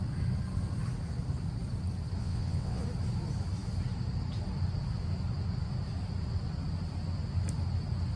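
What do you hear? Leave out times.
A steady high-pitched insect drone, unbroken, over a low rumble of background noise.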